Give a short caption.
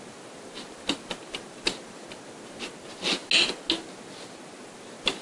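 Sparse light clicks and snaps of rubber loom bands being stretched and slipped onto the pegs of a plastic loom board.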